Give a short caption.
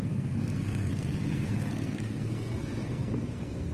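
A motor vehicle's engine going by.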